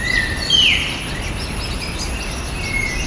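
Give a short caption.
Woodland ambience.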